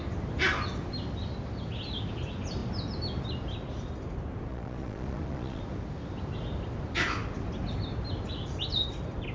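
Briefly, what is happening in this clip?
Birds chirping and twittering in rapid runs of short calls, over a steady low background rush. A few sharp clicks or cracks stand out above them.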